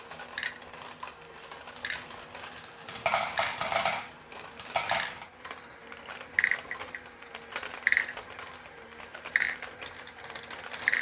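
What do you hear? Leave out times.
Lego Great Ball Contraption rocking-platform module running.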